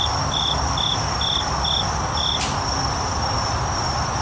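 Crickets: one chirps in short, even, high pulses about twice a second and stops about two and a half seconds in, over a steady, higher-pitched insect trill.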